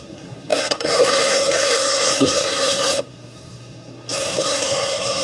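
Aerosol can of Kroil penetrating oil hissing as it sprays through a straw tube into the spark plug wells. It comes in three bursts with short pauses between: a brief one, a long one of about two and a half seconds, and a third that begins near the end. The oil is being sprayed to free spark plugs that may be rusted in their threads.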